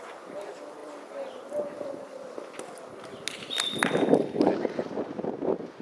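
Footballers shouting to each other during play, louder and busier from about four seconds in, with a few sharp knocks of the ball being kicked and a brief high whistle tone just before the shouting picks up.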